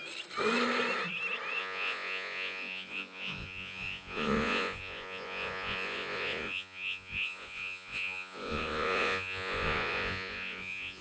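Lions growling as they feed on a downed Cape buffalo, in three bouts: near the start, about four and a half seconds in, and about nine seconds in. Under them runs a steady chorus of rapid high chirps, several a second.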